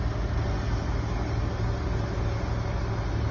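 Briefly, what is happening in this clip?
A truck-mounted crane's diesel engine running steadily at a constant speed while it holds a load, a low, even drone with no revving.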